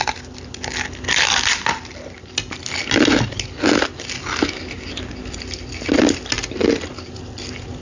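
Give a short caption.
Crispy refrozen carbonated-ice "pillow" being bitten and chewed, giving a long run of sharp, irregular crunches.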